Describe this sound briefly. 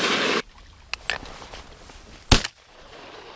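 Shotgun shots fired at ducks coming in over decoys.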